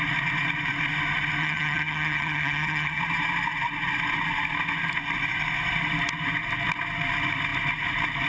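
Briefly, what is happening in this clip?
Winged dirt late model's V8 engine running steadily at low revs, heard from inside the cockpit.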